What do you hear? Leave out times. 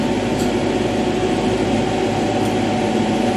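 Steady hum and rushing of a glass lampworking bench torch burning and the studio's ventilation running, with a few faint clicks from the glass work.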